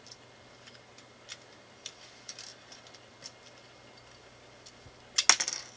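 Small LEGO plastic pieces being handled and pressed together: scattered light clicks, then a brief louder clatter of pieces near the end.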